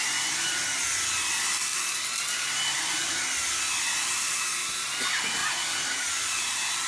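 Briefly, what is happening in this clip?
Miele C3 Complete canister vacuum cleaner running as its floor head is pushed back and forth over carpet: a steady motor whine whose pitch wavers up and down with each stroke.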